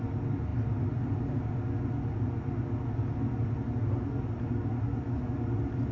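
A steady low hum and rumble, even throughout, with no distinct clicks or knocks.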